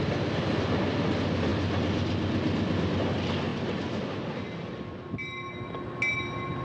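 Freight train of hopper cars rolling past with steady wheel and rail noise. About five seconds in it gives way to a locomotive bell ringing, three strokes less than a second apart.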